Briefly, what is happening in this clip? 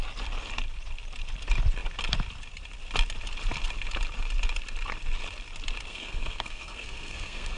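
Canyon Spectral full-suspension mountain bike rolling down rocky singletrack: steady wind rumble on the bike-mounted microphone, tyres crunching over stones and many small rattles and knocks from the bike.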